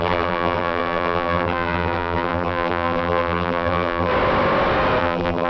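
EMAX RS2205 brushless motors of an FPV quadcopter whining in flight, heard from the onboard camera with a rush of wind noise; the pitch sinks slowly as the throttle eases.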